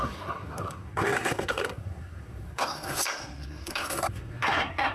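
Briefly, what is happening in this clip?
Dishes and cutlery clinking and clattering: irregular knocks of crockery and metal, several of them ringing briefly.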